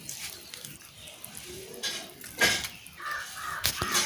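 Wet squishing of a hand kneading rice flour into water in a metal pan, breaking up lumps. A few short, harsh, louder sounds stand out between about two and three and a half seconds in.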